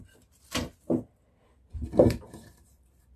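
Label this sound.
hand tools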